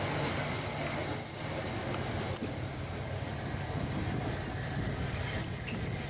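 Amtrak passenger train's stainless-steel coaches rolling past close by: a loud, steady rumble of steel wheels on the rails.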